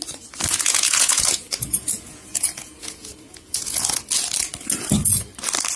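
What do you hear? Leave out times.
Foil trading-card pack wrapper crinkling and tearing as it is handled and opened.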